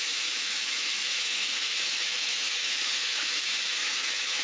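Steady hiss of greens steaming in a wok on a wood-fire clay stove.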